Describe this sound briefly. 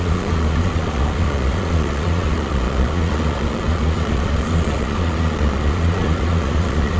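Steady low rumbling background noise.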